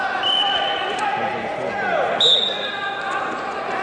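Referee's whistle blown to start a wrestling bout: a short, thin whistle tone about half a second in, then a louder, sharp blast about two and a half seconds in that fades within a second. Voices echo in the large hall throughout.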